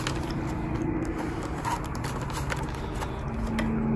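Clear plastic protector cases holding die-cast toy cars being handled: a few faint, scattered clicks and taps of hard plastic over a faint low hum.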